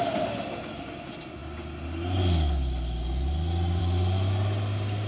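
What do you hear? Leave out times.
Dump truck's diesel engine pulling away.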